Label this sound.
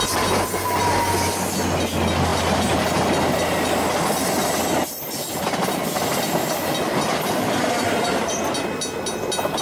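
passing train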